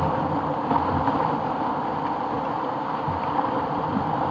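Whitewater rapids rushing around a canoe, a steady churning roar of fast river water.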